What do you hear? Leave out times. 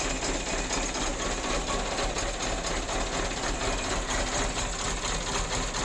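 Mitsubishi Canter 125's four-cylinder diesel engine idling, a steady, even diesel clatter. The idle is shaky, though not severely, one of the complaints along with low power.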